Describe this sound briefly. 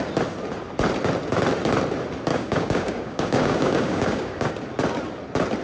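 Castillo aerial fireworks display.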